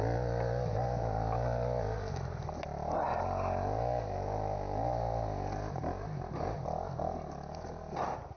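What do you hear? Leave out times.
Honda CRF250F single-cylinder four-stroke dirt bike engine revving up and down in bursts.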